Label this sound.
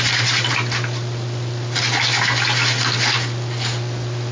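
scrubbing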